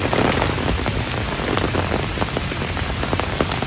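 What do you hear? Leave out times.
Heavy rain falling on wet grass, paving and standing puddles: a steady hiss of rain all around.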